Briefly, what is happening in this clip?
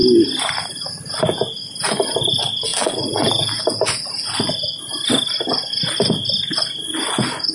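Night insects trilling steadily in long high-pitched stretches, over the irregular rustle and crunch of footsteps pushing through grass and undergrowth.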